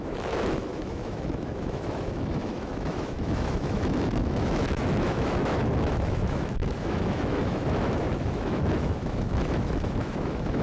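Storm-force wind blasting across the microphone in a loud, steady rush, with waves and spray slapping the hull of a D-class inflatable lifeboat under way.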